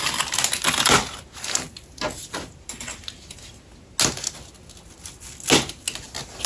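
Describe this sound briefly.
Cardboard being handled on a wooden table: rustling and several sharp knocks.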